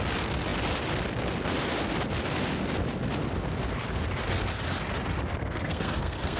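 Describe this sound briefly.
Strong wind buffeting the microphone: a loud, steady rushing noise, heaviest in the low end.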